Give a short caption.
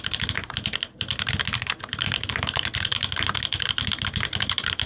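Continuous fast typing on a Monstargear XO K80 aluminium gasket-mount keyboard fitted with lubed Wuque Studio OA switches and GMK Wob keycaps: a dense run of keystroke clacks, broken by a few brief pauses.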